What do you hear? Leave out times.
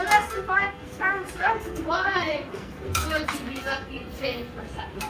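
Children's voices talking over one another in a classroom, with scattered sharp clicks and clinks of small hard objects.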